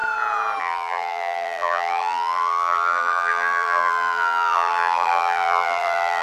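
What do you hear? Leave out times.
Emergency vehicle sirens, two at once.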